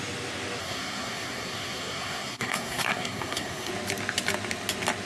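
Steady low hum, then from about halfway a run of irregular sharp clicks and taps as hands knead paratha dough in a stainless-steel bowl.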